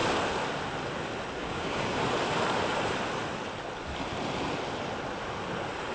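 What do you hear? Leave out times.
Sea waves washing on the shore with wind buffeting the microphone.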